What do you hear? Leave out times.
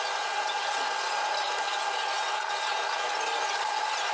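Scissors cutting through corrugated cardboard: scattered small snips and crunches over a steady background hum.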